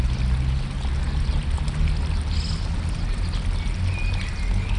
Norway, Oslo, Botanisk hage, water, The University Botanical Garden at Tøyen in Oslo is Norways oldest botanical garden, established in 1814. It is administrated by the University of Oslo.
The University of Oslos oldest building, the Tøyen Manor which was given as a gift in 1812, is located in the garden. The garden originally covered 75,000 square metres, but has since doubled in size. The collection includes roughly 35,000 plants of about 7500 unique species., binaural
Oslo, Norway